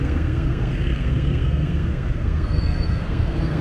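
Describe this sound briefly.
Street traffic at an intersection: motorcycle and car engines running and passing in a steady hum.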